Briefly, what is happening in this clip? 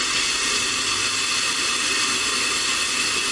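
Hitachi PA2000VH inverter air compressor running steadily: a hiss with a high, steady whine over it. The tank is being charged, just below its top pressure.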